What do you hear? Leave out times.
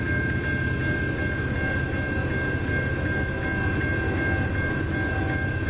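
Railroad grade-crossing bell ringing steadily with the gates down, over a constant low rumble.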